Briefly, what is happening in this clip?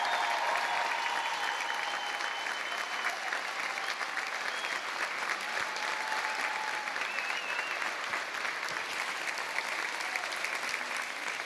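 Concert audience applauding steadily, with a few voices calling out over the clapping.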